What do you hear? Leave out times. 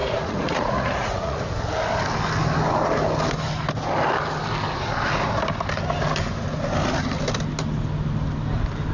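Skateboard wheels rolling through a concrete bowl, the rumble rising and falling in pitch as the board carves up and down the walls, with several sharp clacks along the way.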